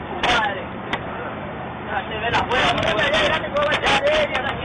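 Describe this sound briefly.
Raised, indistinct voices and frequent sharp knocks and bumps over the steady rumble of a moving bus, picked up by the bus's low-quality security-camera microphone; the knocks come from the camera being jostled and handled.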